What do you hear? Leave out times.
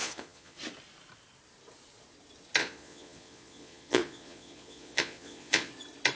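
Metal hand tools and engine parts clinking, tapping and clicking against a Harley-Davidson Evolution engine case on a workbench, in irregular runs of sharp clicks.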